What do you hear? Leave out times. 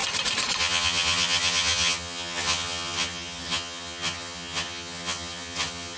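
Agricultural rain gun (large impact sprinkler) running.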